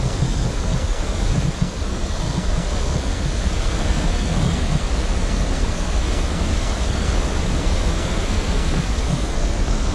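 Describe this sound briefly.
Upper Mesa Falls, a 114-foot-high, 200-foot-wide waterfall on the Henrys Fork, pouring over the cliff: a loud, steady, unbroken rush of falling water, heavy in the low end.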